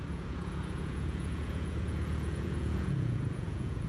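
Steady low rumble of a motor vehicle engine running nearby, swelling slightly about three seconds in.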